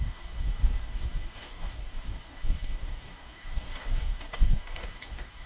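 Computer mouse and keyboard being worked at a desk: irregular low knocks with faint clicks scattered among them.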